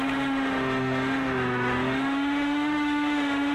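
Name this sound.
RC plane motor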